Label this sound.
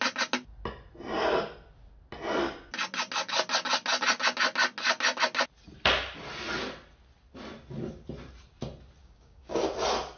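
file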